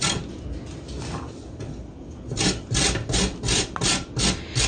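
Baby carrots being rubbed back and forth on a flat stainless-steel hand grater: a run of quick rasping strokes, several a second, starting about halfway through.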